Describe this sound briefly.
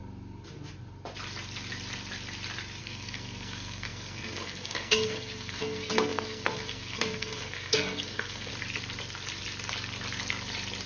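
Meat sizzling in hot oil in a stainless steel pot.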